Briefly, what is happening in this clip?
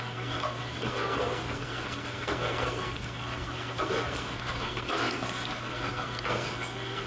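A person breathing hard while doing a dance workout, with irregular thuds of feet landing on the floor.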